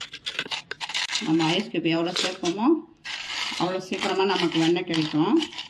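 Ice chunks clinking and scraping against a stainless-steel pot of cream as butter is being made. Over this, a voice holds long pitched notes twice.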